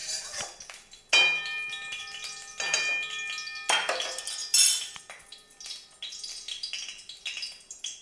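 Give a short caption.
Metal kitchen utensils clinking and knocking against cookware.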